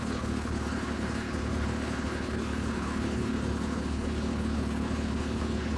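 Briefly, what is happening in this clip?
1965 Lawn Boy model 5233 mower's two-stroke engine, freshly rebuilt with a new piston, cylinder and crank, running steadily.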